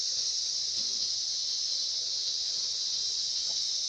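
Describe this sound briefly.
Steady, high-pitched, unbroken drone of insects in the forest canopy.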